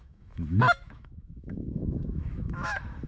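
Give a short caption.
A hand-blown waterfowl call sounds loud and close in separate bursts.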